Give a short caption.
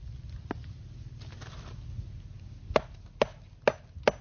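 Small claw hammer striking a block of rock, chipping pieces off: a few scattered blows.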